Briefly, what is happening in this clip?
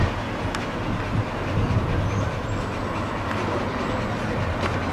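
Steady low rumbling background noise with a constant low hum and a few faint clicks.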